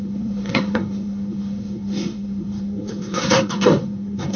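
A canister being handled while she tries to open its sealed cap: scattered clicks and light knocks, with a louder knock near the end, over a steady low hum.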